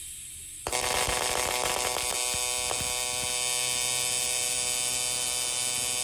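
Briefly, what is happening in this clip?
PrimeWeld 325X inverter TIG welder's AC arc on a 3/32 tungsten, balance set fully to electrode positive, balling the tungsten tip.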